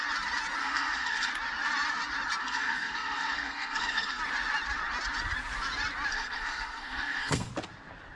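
A large skein of pink-footed geese calling overhead in a dense, continuous chorus of honks. Near the end, two shotgun shots about a second and a half apart are the loudest sounds, and the calling mostly stops after them.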